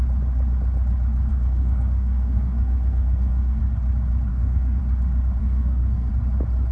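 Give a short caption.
Piston engine of a small high-wing airplane running at low taxi power, a steady drone heard from inside the cabin.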